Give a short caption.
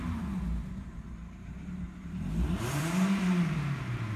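VW Golf 4's 1.4-litre AKQ four-cylinder petrol engine starting from cold.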